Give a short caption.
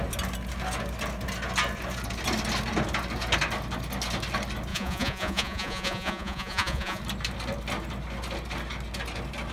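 Saga Dan Greenmaster 1620S stone picker rattling and clattering as it picks up stones and soil, over the steady low running of the Doppstadt Trac 160 tractor towing it. The clatter fades gradually as the rig moves away.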